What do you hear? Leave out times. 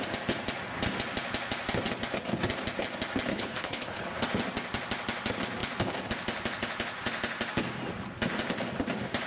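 Heavy gunfire from blank-firing rifles and machine guns.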